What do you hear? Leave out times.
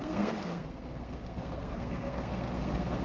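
Ford GT40 Mk II's V8 idling steadily through its exhaust.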